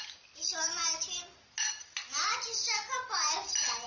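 Spoon clinking and scraping against a bowl of flour, with one sharp clink near the end, while a child's voice sounds without clear words.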